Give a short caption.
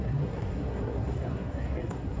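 Taxi engine running at low speed as the car moves slowly forward along the curb, over a steady rumble of city street traffic.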